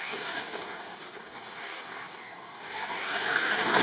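WLtoys 104311 1/10-scale RC crawler driving, its electric motor and gearbox whining with its tyres on gravel. The sound grows louder in the last second or so as the truck comes close and climbs over a timber edge.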